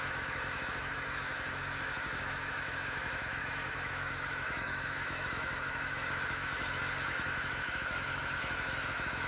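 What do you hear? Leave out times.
Suzuki SX800R portable engine generator running steadily at an even speed.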